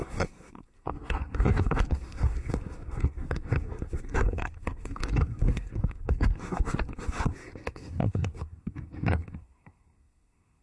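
Handling noise from a body-mounted action camera being moved and fitted into place: irregular knocks, scrapes and rubbing against the rider's jacket. It stops abruptly about nine and a half seconds in, once the camera is settled.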